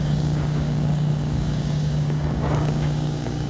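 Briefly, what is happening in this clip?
Steady low machine hum that holds one pitch throughout, with a few faint clicks over it.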